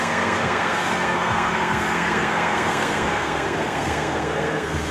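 Shallow stream rushing over rocks: a steady noise of running water.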